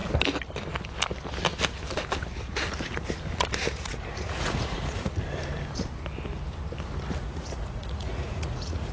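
Horses' hooves knocking and thudding irregularly on turf, busiest in the first half, over a steady low rumble.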